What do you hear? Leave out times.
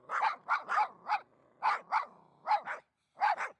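A dog barking over and over in quick runs of short, sharp barks.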